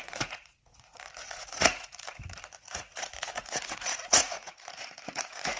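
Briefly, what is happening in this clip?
A nose-trimmer retail pack with a cardboard backing card being opened by hand: crinkling, crackling and tearing of the packaging, with sharp clicks, in irregular bursts with short pauses.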